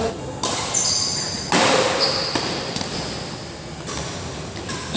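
Badminton rally: rackets striking the shuttlecock several times, the sharpest hit a little under two seconds in, with short high squeaks of shoes on the court floor between hits. The strokes echo in a large hall.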